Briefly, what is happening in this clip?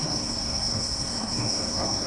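Insects shrilling steadily on a high, continuous note.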